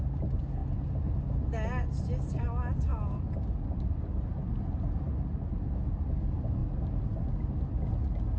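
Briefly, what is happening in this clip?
Steady road and engine rumble inside a car cruising at highway speed.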